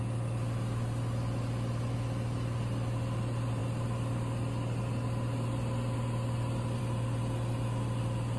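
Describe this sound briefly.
Steady drone of a Cessna 182's piston engine and propeller in cruise flight, heard inside the cabin.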